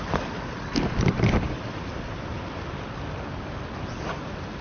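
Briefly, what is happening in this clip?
Steady wind rushing over the microphone with waves washing on the rocky shore.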